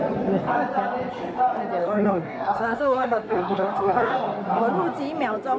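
Several people talking at once: overlapping chatter of a tour group.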